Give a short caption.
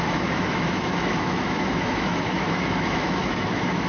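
Loud, steady machinery noise with a constant high whine and a low hum underneath, unchanging throughout: the running of ground equipment or a vehicle on an airliner apron.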